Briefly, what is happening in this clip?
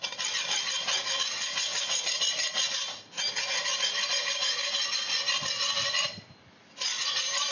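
Rasping, scrubbing strokes of an abrasive on metal in several long bursts with short breaks. This is the sound of rust being worked off the scooter's underside.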